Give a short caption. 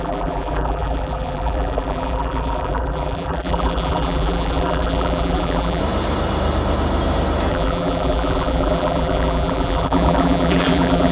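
Class 66 diesel-electric locomotives working heavy aggregate trains: the deep, steady note of the two-stroke V12 diesel under load, with wheels squealing and a few sharp knocks from the wagons. The sound grows louder as a locomotive passes close.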